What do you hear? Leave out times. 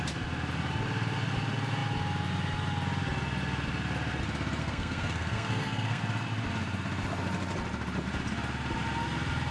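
Small lawn-tractor loader's engine running steadily while it moves and drives off.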